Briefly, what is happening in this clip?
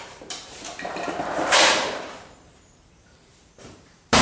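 Small petrol engine of a home-built go-kart running steadily at high revs, with a few brief dips in pitch. A few knocks and a short quiet come before it.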